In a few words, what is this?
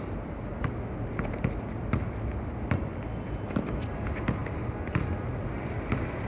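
basketball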